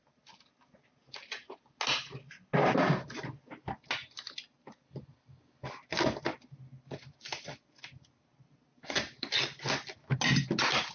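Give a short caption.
A sealed hockey card box being handled and opened.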